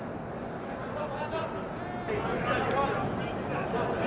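Indistinct background voices, with faint talk coming and going, over a steady noise.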